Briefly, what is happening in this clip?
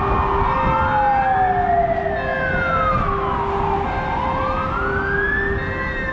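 Fire engine sirens.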